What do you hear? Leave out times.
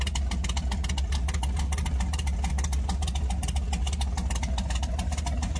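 Boss Hoss custom motorcycle engine idling steadily, heard close to its twin-outlet chrome exhaust with a deep, even low rumble.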